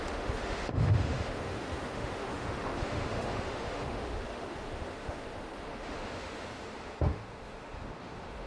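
Two distant booms from aerial firework shells, a sharp one about half a second in and another about six and a half seconds in, over a steady wash of surf and wind on the microphone.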